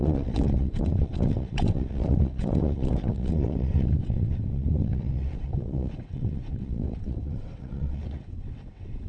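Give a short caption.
Footsteps crunching through snow on lake ice at a walking pace, with a low rumble under them.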